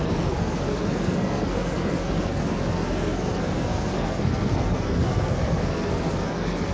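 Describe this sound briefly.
Swollen, muddy floodwater rushing and churning under a road bridge: a steady, even rush of water. Beneath it runs a backhoe loader's diesel engine with a steady low hum.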